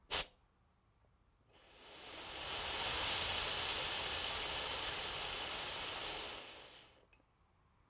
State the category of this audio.
Sound effects > Objects / House appliances